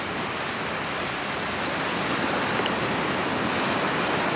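Ocean surf washing steadily over rocks.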